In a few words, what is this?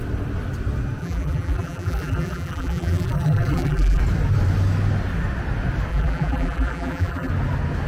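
road traffic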